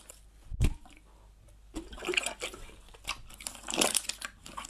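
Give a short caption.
White slime squelching and crackling as hands knead, fold and stretch it, its trapped air pockets giving off a dense run of sticky clicks.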